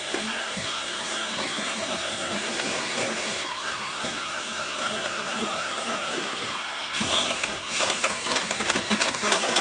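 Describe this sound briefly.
Cordless DeWalt drill with a step drill bit cutting a hole through a sheet-metal plate, running in three spells.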